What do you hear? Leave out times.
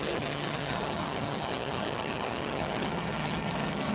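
Car travelling at speed on a road.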